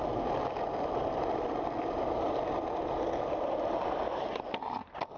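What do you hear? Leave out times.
Skateboard wheels rolling over rough asphalt and concrete, a loud steady rolling noise, with a few sharp knocks of the board. The sound cuts off and changes abruptly several times.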